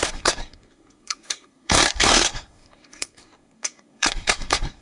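Airsoft electric gun's gearbox with a 3D-printed piston and dual-sector gear cycling in short bursts, the piston slamming forward with sharp mechanical clacks. There is a string of about four clacks at the start, a few single clacks, a short rapid burst about two seconds in, and another string of about five near the end.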